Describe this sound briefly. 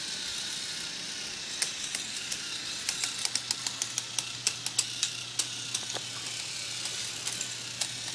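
K'nex roller coaster model running: a steady whir of its motor and plastic chain lift with a faint low hum.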